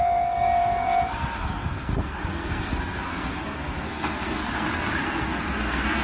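Level-crossing warning bell ringing in a steady tone, stopping about a second in as the barriers lift. Road traffic then rumbles across the crossing, with a single knock about one and a half seconds in and engine noise from a scooter and cars growing toward the end.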